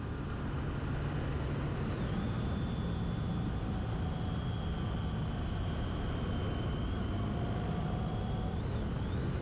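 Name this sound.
motorcycle engine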